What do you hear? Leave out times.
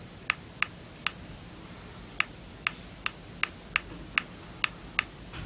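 iPod Touch on-screen keyboard clicking as text is typed.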